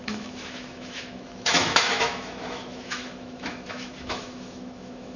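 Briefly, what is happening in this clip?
Wrapping paper rustling and crinkling in irregular bursts as it is unrolled and pressed flat against a pegboard.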